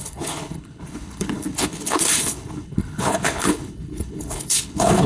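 Cardboard box flaps being folded back and the box handled, giving irregular scraping and rustling with a few louder scuffs.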